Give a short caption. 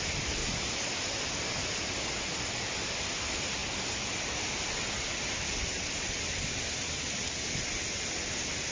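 Waterfall's steady rush of falling water, an even hiss that holds without change.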